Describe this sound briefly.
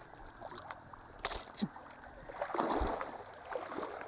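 Water splashing and sloshing in a shallow river.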